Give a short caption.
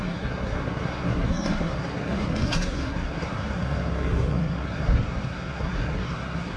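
Motorcycle engines running, a steady drone.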